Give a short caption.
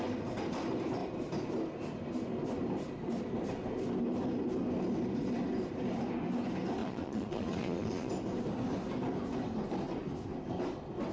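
Passenger train running along the track.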